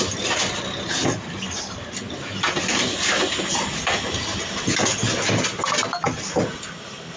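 Golden retriever and dachshund puppies play-fighting in a plastic dog bed: irregular knocks and scuffles of paws and bodies against the plastic, with a quick run of high squeaks about six seconds in.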